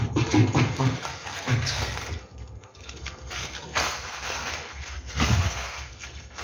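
Small fluffy dog playing with a person's foot: irregular rough play noises and wet mouthing sounds as it bites and paws at the foot, with a lull about two and a half seconds in.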